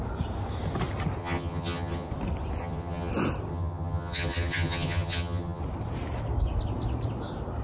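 Footsteps crunching on dry wood-chip mulch, with a quick run of sharp crackles about four and a half seconds in.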